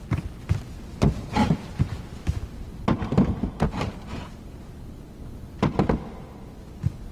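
A series of light knocks and thuds at uneven intervals, some in quick pairs, as objects are handled and set down.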